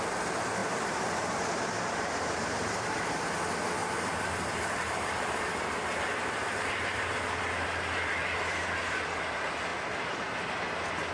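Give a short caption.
Freight train led by two ST40s diesel locomotives.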